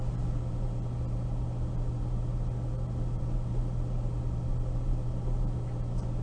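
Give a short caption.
Steady low electrical hum with hiss on an open phone line where nobody is talking, unchanging throughout.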